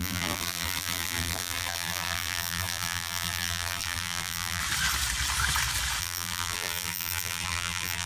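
A dog scuffling through dry leaf litter as it attacks a snake: a steady crackling rustle with many scattered sharp clicks.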